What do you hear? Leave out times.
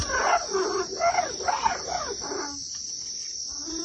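Crickets chirping in a steady high drone.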